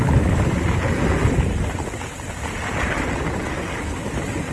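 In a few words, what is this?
wind noise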